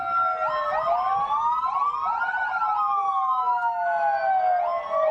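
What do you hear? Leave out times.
Several vehicle sirens wailing over one another, each tone sweeping up quickly and falling slowly, with short high chirps now and then.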